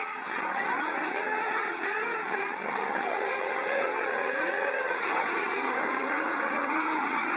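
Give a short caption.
A pack of 1/8-scale nitro RC buggies racing, their small engines revving up and down over one another in many overlapping rising and falling whines.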